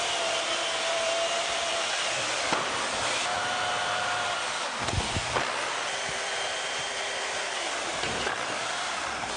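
Steady rushing, whirring noise of a small motor, like a blower or hand power tool, with faint whining tones that waver in pitch.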